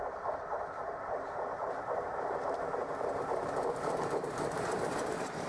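Steam locomotive hauling a train of coaches passing close under steam, its exhaust and the clatter of wheels and coaches growing slightly louder as it comes alongside.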